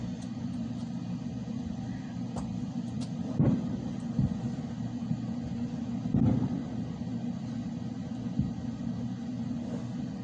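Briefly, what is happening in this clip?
Handling and prying apart a scooter battery pack of LG MH1 18650 lithium-ion cells in plastic cell holders with a small tool: a couple of sharp clicks.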